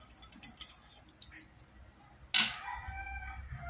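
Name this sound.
rooster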